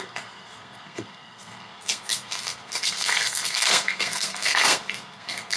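A trading card pack's wrapper being torn open and crumpled by hand: a crackling, crinkling rustle that starts about two seconds in and is loudest around four and five seconds in, with light ticks of handling before and after.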